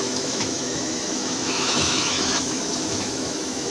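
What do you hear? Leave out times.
Automatic sheet-fed screen printing machine for paper running: a steady mechanical hum and clatter.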